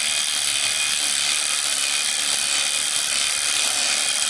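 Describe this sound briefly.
Cordless drill running steadily at speed, driving an X-Trig preload adjuster collar along the threaded body of a motorcycle rear shock to change the spring preload.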